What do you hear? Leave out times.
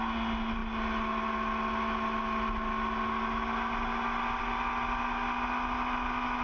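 A 2013 Yamaha R6's inline-four engine running steadily at cruising speed, recorded from the bike itself.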